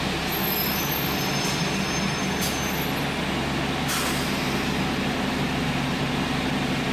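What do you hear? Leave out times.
Alexander Dennis Enviro 400 double-decker bus's diesel engine heard from inside the passenger saloon.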